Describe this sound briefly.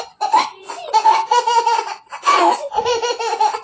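A baby laughing hard in repeated bursts of high, wavering giggles, broken by short pauses.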